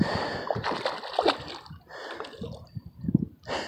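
Water splashing and sloshing in three irregular bursts as a hooked tiger muskie thrashes at the surface in the shallows while being landed.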